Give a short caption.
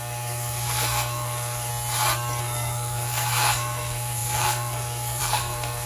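Electric hair clippers with a comb guard attachment buzzing steadily.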